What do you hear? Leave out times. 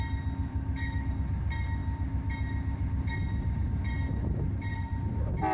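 Amtrak GE P42DC diesel locomotive approaching and passing close by with a low engine and rail rumble.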